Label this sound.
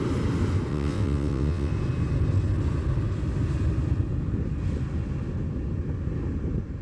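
jet engine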